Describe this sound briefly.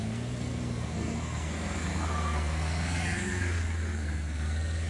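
Engine of a Troller 4x4 working under load up a muddy trail.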